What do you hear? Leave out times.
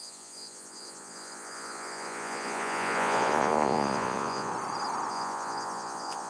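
A steady, pulsing chorus of insects.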